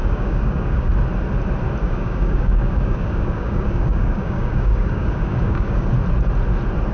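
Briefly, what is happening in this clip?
Steady low road and engine rumble of a car driving on a snow-covered road, heard from inside the cabin.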